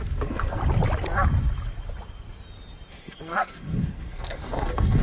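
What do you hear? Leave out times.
A large waterbird calling repeatedly.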